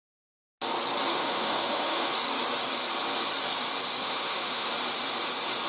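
Mirable shower head spraying in straight-stream mode, a steady hiss of water pouring into a bathtub that starts abruptly about half a second in.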